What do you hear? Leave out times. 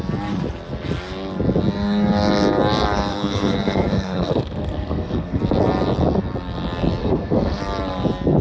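Radio-controlled model biplane's engine and propeller, the throttle worked up and down through aerobatic manoeuvres so the pitch keeps rising and falling.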